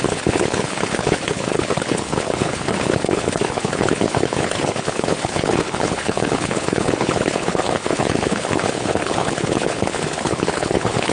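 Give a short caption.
Heavy rain falling on a tarp shelter over a bivvy, a dense patter of drops.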